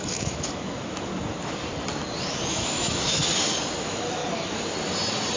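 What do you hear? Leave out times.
Plastic packaging crinkling in the hands.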